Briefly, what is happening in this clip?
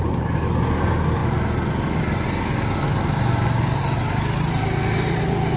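Small engine of a mini two-wheel tractor pulling a loaded trolley, running steadily throughout with a low engine note and a higher hum above it.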